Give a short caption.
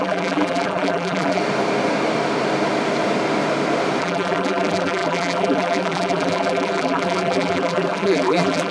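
Steady hum in a moving car's cabin from the engine and air-conditioning fan.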